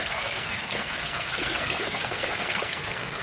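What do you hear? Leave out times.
Water trickling and running steadily.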